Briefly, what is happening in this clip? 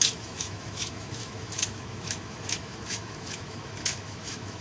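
Mushroom and onion gravy simmering in a frying pan on a gas burner, with small irregular pops and ticks over a steady low hum.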